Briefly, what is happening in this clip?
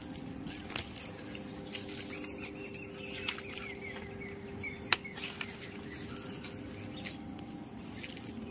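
Mango leaves and branches rustling, with small clicks and knocks, as a bamboo fruit-picking pole with a cloth catch-bag is worked through the tree.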